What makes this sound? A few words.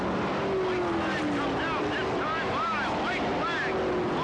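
race truck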